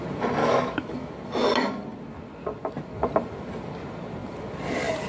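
Mukbang eating sounds: a man chewing and smacking food close to the microphone, with a few short clicks midway.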